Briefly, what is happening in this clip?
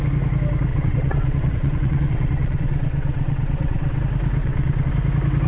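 Triumph Speed Twin 1200's parallel-twin engine running steadily at low revs as the motorcycle pulls away and rolls slowly along a street.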